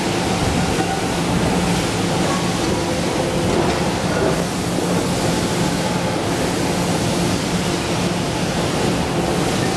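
Steady, loud running noise of an aluminum cookware production line: the conveyor belt and press machinery give a constant noise with a faint steady hum in it.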